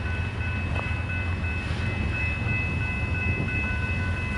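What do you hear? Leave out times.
Iowa Interstate SD38-2 diesel locomotive approaching with a freight train: a steady low engine rumble, with its horn sounding as a chord of steady tones.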